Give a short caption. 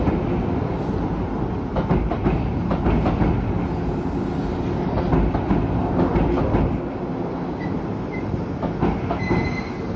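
Izukyu 2100 series 'Resort 21' electric train running close past, wheels clattering over rail joints under the steady rumble of the cars.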